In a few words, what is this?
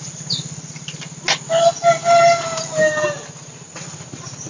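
air rifle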